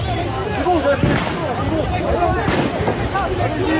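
A thin high whistle that ends in a sharp bang, then a second bang about a second and a half later, over a crowd's chatter.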